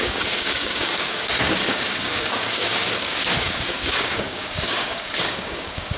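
Deep snow crunching and scraping as a handled snow scoop is pushed and boots tramp through it, an even hiss broken by irregular louder crunches.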